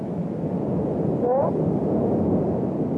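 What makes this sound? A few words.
sea lion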